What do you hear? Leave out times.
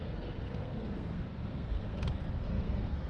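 Wind rumbling on the microphone and road noise while riding a bicycle outdoors.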